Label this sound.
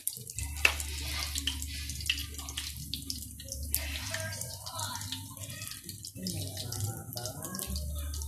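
frying food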